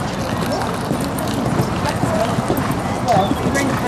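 A horse cantering on a sand arena surface, its hoofbeats sounding as repeated short thuds, with indistinct voices in the background.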